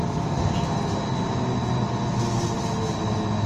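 BKM-321 trolleybus running along, heard from inside the cabin: a steady low rumble with an even, high electric whine from the traction drive.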